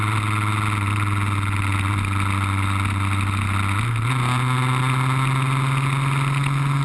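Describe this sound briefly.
Lambretta cut-down scooter's RB20 two-stroke single running at speed. The engine note falls and climbs several times as the throttle is opened and closed.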